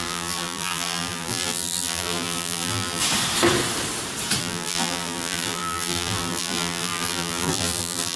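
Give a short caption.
Automatic radio-frequency PVC welding machine cycling.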